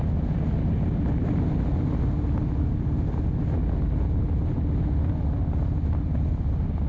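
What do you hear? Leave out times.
Motorcycle engine running steadily at road speed, with wind rushing past the microphone.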